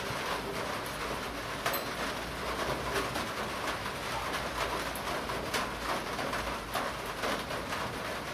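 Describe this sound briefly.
Birds calling in the background, with scattered small clicks.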